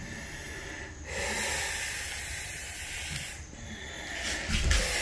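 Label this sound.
hiss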